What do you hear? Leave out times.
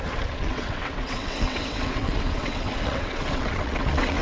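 Mountain bike rolling fast down a dirt and grass trail: knobby tyres on the ground, chain and frame rattling with scattered clicks over bumps, and wind buffeting the microphone.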